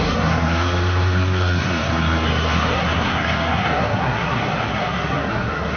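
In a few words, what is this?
fire truck siren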